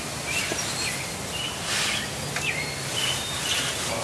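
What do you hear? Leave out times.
Wild songbirds giving scattered short chirps over a quiet outdoor background with a faint low hum.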